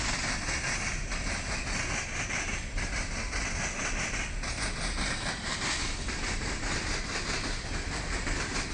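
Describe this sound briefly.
Freight train of coal hopper cars rolling past, a steady loud rumble with the wheels clattering over the rails.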